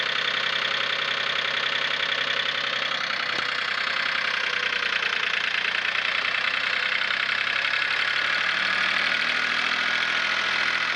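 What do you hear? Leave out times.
2007 Jinma 284 tractor's diesel engine running steadily as the tractor drives.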